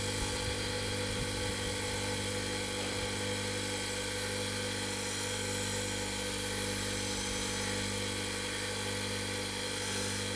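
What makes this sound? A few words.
bench grinder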